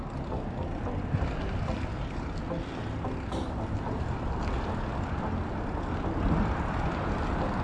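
Wind rumbling steadily on the microphone of a camera riding on a moving bicycle, with a sharp click near the end.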